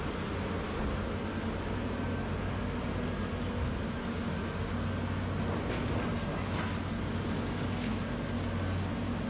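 An engine running steadily with a constant low hum, with a few light knocks in the second half.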